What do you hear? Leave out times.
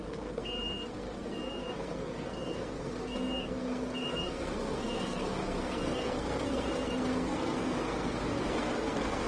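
Semi truck's diesel engine running steadily.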